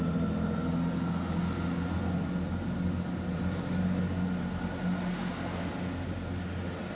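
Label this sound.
diesel train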